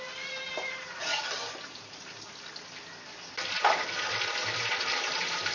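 Hot oil sizzling in a kadhai as fried pumpkin-peel strips are scooped out with a metal ladle. The ladle clinks against the pan and bowl early on. A bit past halfway there is a knock, and the sizzle turns suddenly louder and stays so.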